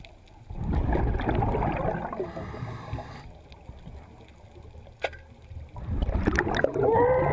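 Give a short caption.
Scuba diver breathing through a regulator underwater.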